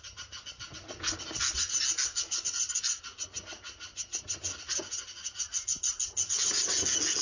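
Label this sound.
budgerigar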